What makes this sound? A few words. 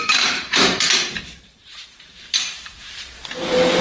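metal clanking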